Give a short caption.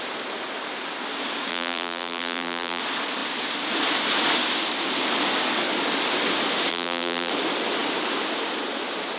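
Steady outdoor rushing noise, like wind or distant surf, with no distinct events.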